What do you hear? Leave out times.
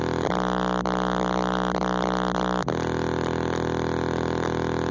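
Kicker L7 15-inch subwoofers playing a bass track at high power.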